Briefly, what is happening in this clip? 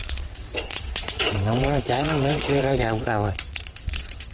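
Rapid, irregular crackling and crinkling clicks from handling salt-crusted grilled tilapia on a hot charcoal grill and laying them on banana leaves.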